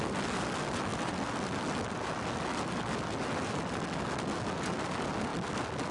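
Wind rushing over the microphone of a Harley-Davidson touring motorcycle riding at highway speed, a loud, steady noise with engine and road noise mixed in.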